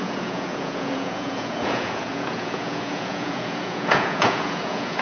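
Steady hum of air conditioning or ventilation, with a few sharp knocks: one about one and a half seconds in and two close together about four seconds in.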